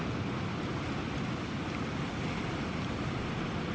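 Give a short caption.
Steady rushing outdoor noise of wind on the microphone and surf, with no distinct events.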